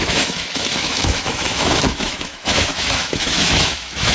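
Bubble wrap crinkling and rustling in irregular bursts as it is pulled off a Minarelli scooter engine block, with a few short dull knocks.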